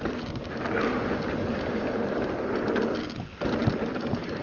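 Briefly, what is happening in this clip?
Mountain bike descending a dirt and gravel downhill trail at speed: a continuous rolling rumble of tyres over the loose surface, with the bike rattling.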